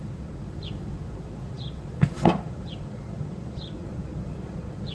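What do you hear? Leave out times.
An arrow shot from a hickory bow: a faint click of the release.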